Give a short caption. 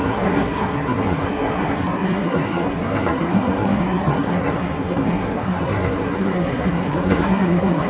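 Steady running noise of a tram heard from inside the car: wheels on rails with a low hum and scattered clicks and knocks.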